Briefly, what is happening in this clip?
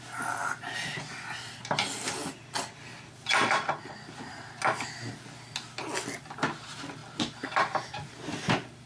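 Scattered sharp knocks and clinks, about half a dozen.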